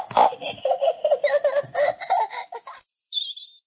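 A child's giggling laughter, a rapid string of short pulses lasting nearly three seconds, followed by a brief high whistling glide.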